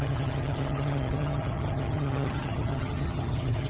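Semi truck's diesel engine running steadily, heard from inside the cab while the truck is being driven.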